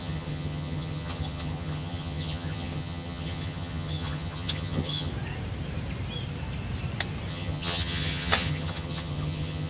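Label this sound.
insects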